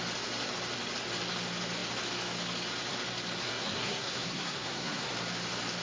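The homemade belt grinder running on its two small 12-volt DC motors, with the abrasive belt tensioned: a steady hiss with a low motor hum under it. The motors are overloaded and overheating, to the point of smoking.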